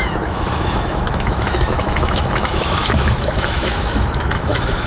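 A steady low rumble with a single knock about three seconds in.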